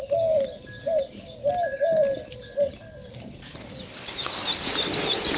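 A dove cooing: a soft run of short, repeated, rounded coos for the first three seconds or so. After that comes faint high chirping of small birds over a light outdoor hiss.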